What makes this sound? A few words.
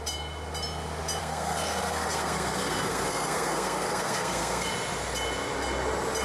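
crossing bell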